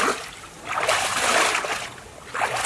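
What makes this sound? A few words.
wading footsteps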